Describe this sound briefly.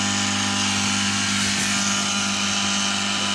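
Aquarium pump giving a steady low electric hum with a hiss above it.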